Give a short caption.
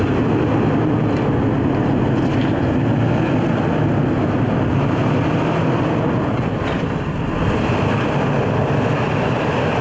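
Off-road vehicle engine running at low speed as the vehicle crawls over rough ground.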